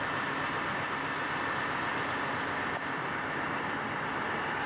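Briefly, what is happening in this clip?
Heavy diesel semi truck idling steadily, a constant rumble with a steady whine over it.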